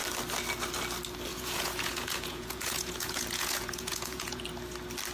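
A plastic Cheetos bag crinkling as a hand reaches into it, mixed with crunchy chewing and small mouth clicks. A steady hum runs underneath.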